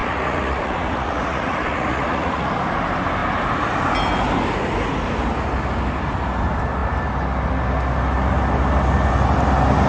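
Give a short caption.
Road traffic passing close by: cars and trucks going by one after another, the sound swelling and fading with each pass.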